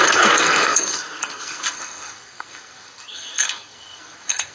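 Kubota ER75 single-cylinder diesel turning over without firing, a clattering run with a click about three times a second that stops abruptly about a second in; a few faint clicks follow. The engine will not start, which the owner suspects is a fault in the injector nozzle.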